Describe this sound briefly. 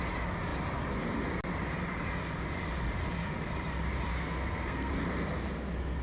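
Volkswagen Amarok pickup driving slowly off-road with a steady low engine rumble.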